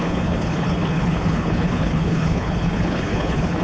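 Steady low drone of an inland cargo ship's diesel engine, one constant tone, under a rushing hiss of wind on the microphone.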